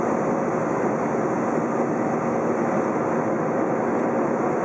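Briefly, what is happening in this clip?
Airbus A320 cabin noise heard from a window seat over the wing: a steady roar of jet engines and airflow with two steady hums, one low and one higher.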